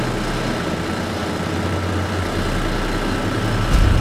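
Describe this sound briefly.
Outboard motor of an aluminium jon boat running steadily under way, with a fast even beat low down.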